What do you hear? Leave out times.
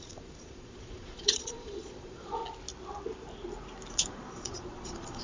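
Sulcata tortoise biting and chewing kale leaves: faint, crisp crunches and tearing of the leaves.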